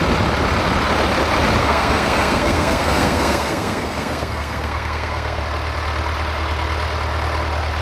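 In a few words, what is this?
tractor engine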